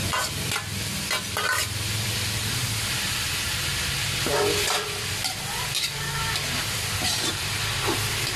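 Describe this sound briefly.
Chopped pork sizzling as it sautés in a steel wok, stirred with a metal spatula that scrapes and clicks against the pan many times throughout.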